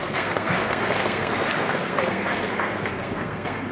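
Audience applauding: a steady patter of many hands clapping that fills out in the first second and slowly thins toward the end.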